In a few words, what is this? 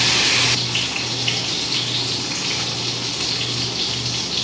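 running water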